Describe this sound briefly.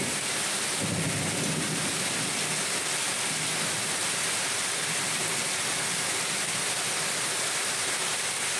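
Steady rain pouring down.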